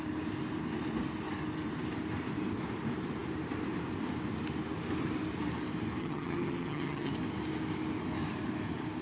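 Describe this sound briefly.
Fendt 818 tractor pulling a Claas Quadrant 2200 large square baler while baling hay: a steady engine drone under load with the baler's rhythmic mechanical clatter.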